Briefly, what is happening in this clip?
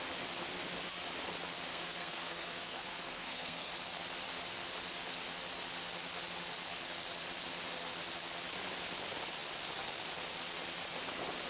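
Small multirotor drone's motors and propellers running steadily in flight, heard close on the aircraft: a loud, constant high whine over a lower even buzz.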